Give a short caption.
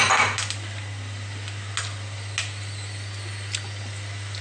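Kitchenware clattering.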